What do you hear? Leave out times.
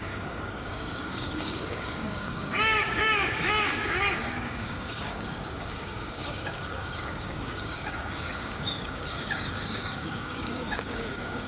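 Small songbirds calling in a fruiting persimmon tree.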